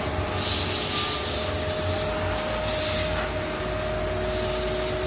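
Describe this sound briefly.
CNC sliding-head lathe running in a machine shop: a steady mechanical hum carrying a constant pitched tone.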